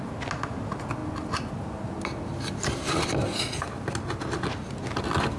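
Scattered light clicks and knocks of a shelf and wooden cabinet parts being handled while the shelf is fitted, with one sharper knock about three seconds in.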